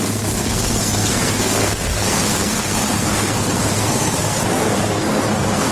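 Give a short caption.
Marine One, a Sikorsky VH-3D Sea King helicopter, running loud and steady: the rotor and its twin turbine engines as it flies in and hovers low to land.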